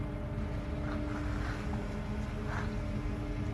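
Car ferry's engines running at the slipway, a steady low rumble with a constant hum, while small waves splash against the ramp a few times.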